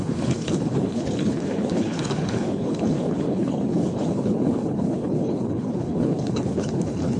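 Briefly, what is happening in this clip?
Steady wind rumble on the microphone of a camera riding along on a bicycle, with tyre noise from the gravel path underneath.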